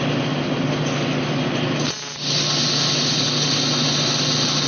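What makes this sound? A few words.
welding arc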